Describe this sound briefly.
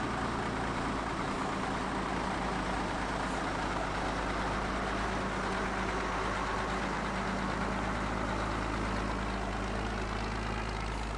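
A 1960s truck engine running.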